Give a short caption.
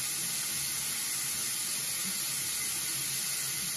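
Bathroom faucet running steadily into the sink, an even hiss of water.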